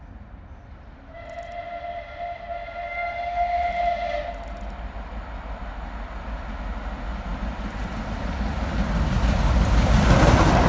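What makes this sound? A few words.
steam train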